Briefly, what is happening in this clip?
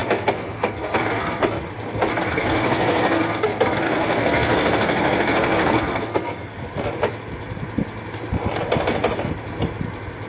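Domestic electric sewing machine stitching in stop-start runs, with its rapid needle ticking.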